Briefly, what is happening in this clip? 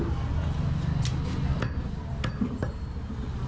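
Heavy butcher's knife chopping goat meat and ribs on a wooden chopping block: a run of sharp knocks, irregularly spaced, about eight in all, over a low murmur of background voices.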